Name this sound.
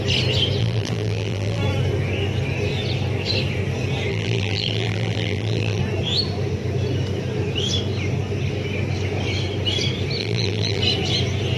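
bird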